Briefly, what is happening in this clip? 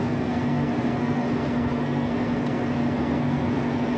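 Heavy machinery running steadily nearby: a loud, even drone with a strong low hum that does not change.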